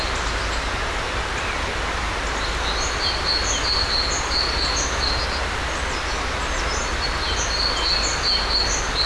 Kerkerbachtal between villages Hofen and Eschenau, late Winter, early spring birds, sound of the Kerkerbach creek
(Sony PCM D50, Primo EM272)